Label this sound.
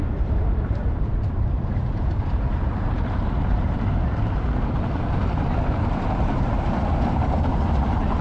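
road traffic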